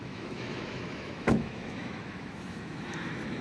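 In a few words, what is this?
car door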